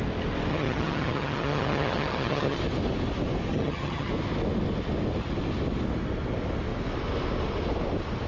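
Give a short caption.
Steady wind rush and buffeting on the microphone over motorcycle road noise while riding at speed.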